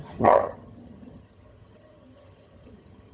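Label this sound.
dog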